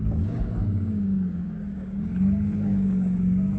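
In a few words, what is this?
car engine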